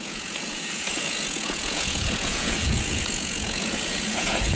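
Mountain bike's rear freehub ratcheting as the bike coasts, a rapid clicking under tyre and trail noise that grows gradually louder.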